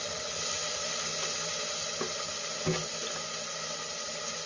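Ground tomato purée and ginger-garlic paste sizzling steadily in hot oil in a pressure cooker pot, with one light knock about two and a half seconds in.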